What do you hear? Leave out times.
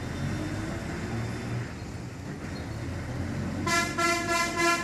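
Bus engine running with road and wind noise from inside the moving bus at an open window.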